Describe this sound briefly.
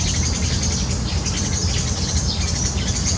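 Outdoor ambience of birds chirping and insects buzzing: many short high chirps, denser in the first two-thirds, over a steady low rumble.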